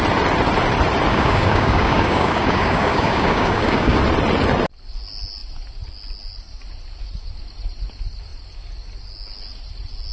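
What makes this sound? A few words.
rain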